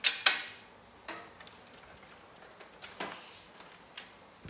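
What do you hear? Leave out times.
Scattered knocks, clicks and scrapes of an Onkyo TX-SA605 AV receiver's metal case being handled and turned around on a surface.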